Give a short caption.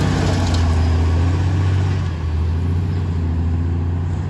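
Automated side-loading garbage truck emptying a recycling cart: repeated clanks and knocks from the lifting arm and cart.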